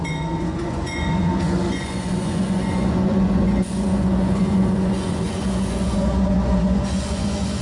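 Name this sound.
train horn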